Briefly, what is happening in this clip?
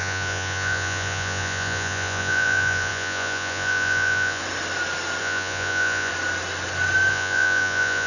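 Tracked rotary drilling rig running steadily: a low engine hum with a constant high-pitched whine over it.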